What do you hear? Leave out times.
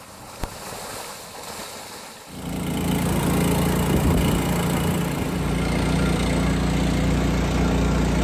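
All-terrain vehicle engine running under load as it drives over a rough, muddy track.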